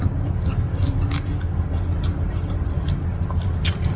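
Cooked prawn shell being peeled and pulled apart by hand: a scatter of sharp, crisp cracks and crackles, with a steady low hum underneath.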